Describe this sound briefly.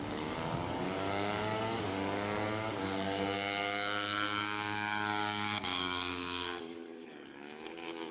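Racing motorcycles passing at high revs, their engine pitch climbing through the gears.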